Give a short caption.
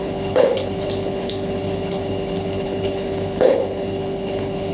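Magnetic darts striking a magnetic dartboard.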